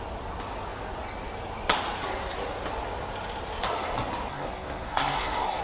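Badminton rackets striking the shuttlecock in a rally: three sharp smacks, the first about one and a half seconds in and the others about a second and a half to two seconds apart, each with a short ringing tail. Fainter taps fall between them, over a steady hall murmur.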